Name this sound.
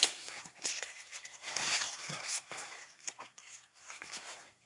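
paper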